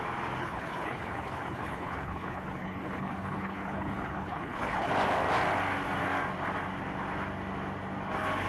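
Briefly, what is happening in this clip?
Trailer-mounted mobile wood chipper with a 41 hp combustion engine running steadily.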